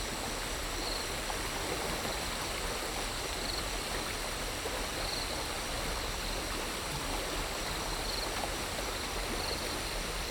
田份橋, 埔里鎮桃米里, Taiwan - the Bridge
Bridge, Sound of water, Insects sounds